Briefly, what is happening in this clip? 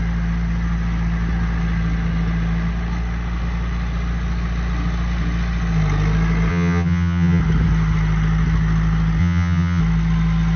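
Heavy diesel engine of earthmoving machinery running steadily.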